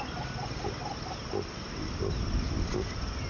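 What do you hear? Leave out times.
Wild savanna ambience.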